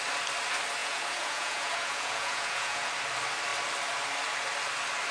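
Oil sizzling steadily in a large frying pan, a constant even hiss, with a couple of faint ticks about half a second in.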